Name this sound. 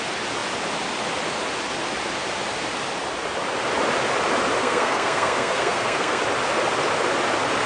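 noise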